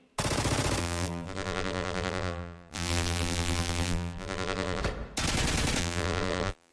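Automatic rifle fire in three long bursts of rapid shots, each starting and cutting off abruptly, the last one shorter.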